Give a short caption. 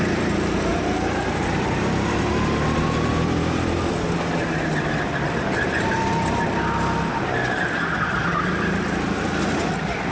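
Go-kart engines running and revving as the karts are driven round the track.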